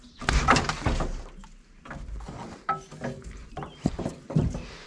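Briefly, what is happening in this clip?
Scattered knocks, bumps and rustles of someone moving about on a boat deck and handling gear, uneven in timing and loudness.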